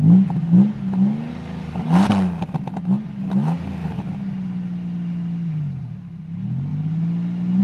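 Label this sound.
car engine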